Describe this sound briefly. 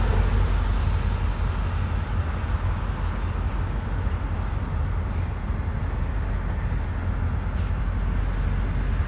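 CSX diesel locomotive's air horn sounding long blasts for a grade crossing, each a chord of several tones.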